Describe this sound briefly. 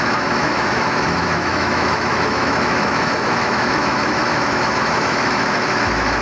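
Diesel farm tractors running steadily: a four-wheel-drive tractor packing chopped corn silage on the pile, heard as a loud, noisy drone.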